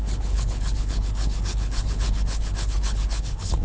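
Hand pruning saw rasping through a serviceberry stem in steady, rhythmic strokes, trimming the stub of a removed branch close to the trunk to leave a neat cut.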